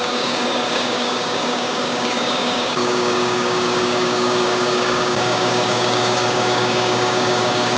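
Wet/dry shop vacuum running steadily as its hose nozzle is worked over the floor. About three seconds in, the suction note shifts, getting slightly louder and picking up a new steady tone.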